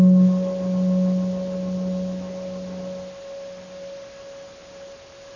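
A meditation bell fading away after a single strike, rung to open the sitting meditation: a low tone that wavers slowly as it dies out over about four seconds, with a fainter, higher tone lingering after it.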